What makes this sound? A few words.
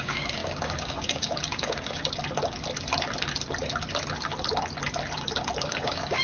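water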